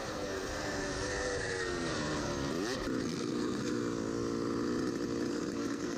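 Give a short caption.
Yamaha YZ250 two-stroke dirt bike engine under hard riding, its pitch climbing and dropping over and over as the throttle is opened and rolled off through the gears.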